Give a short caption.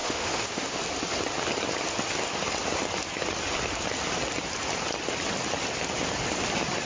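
Floodwater pouring through a gateway and rushing across a flooded yard.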